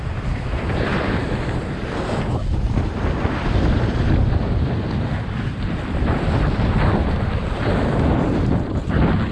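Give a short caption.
Loud wind buffeting the microphone while skiing downhill at speed, with skis hissing and scraping over the snow in recurring bursts through the turns.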